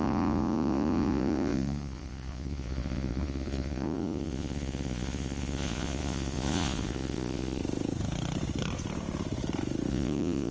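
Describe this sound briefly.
Yamaha YZ250F's single-cylinder four-stroke engine heard from on board while trail riding.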